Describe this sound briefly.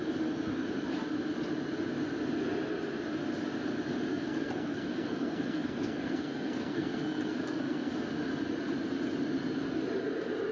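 Steady roar of a commercial Chinese wok range's gas burners.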